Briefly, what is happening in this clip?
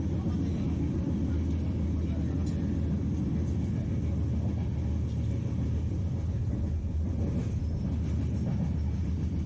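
Inside a UIC-Z Intercity passenger coach running at speed: a steady, loud low rumble of wheels and bogies on the track, with rail noise coming through the body of the carriage.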